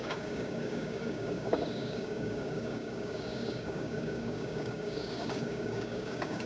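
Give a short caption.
Scattered hard plastic clicks and knocks as a key switch is worked into a Polaris RZR's plastic dash panel.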